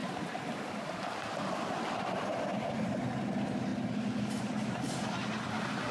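Road traffic on a busy street, with a vehicle's engine hum swelling in the middle and easing off again over a steady noise of passing cars.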